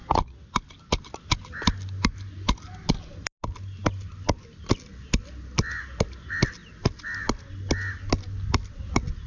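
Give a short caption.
Knife chopping on a cutting board.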